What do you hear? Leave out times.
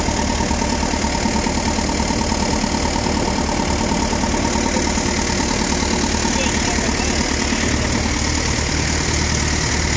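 A fishing boat's engine running steadily, a constant drone that holds at the same pitch and level throughout.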